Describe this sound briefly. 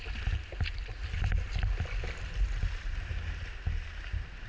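Water rushing and slapping around a sea kayak's hull in choppy surf, with strong wind buffeting the microphone as a gusty low rumble.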